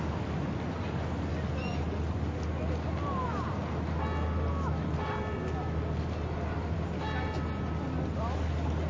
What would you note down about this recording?
The mototors of the ferryboats humming, the waves, and the clock strikes half past one.